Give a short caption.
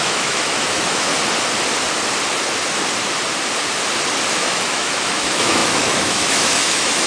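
Pacific Ocean surf churning and rushing through a narrow rock inlet between cliffs, a steady roar of foaming water.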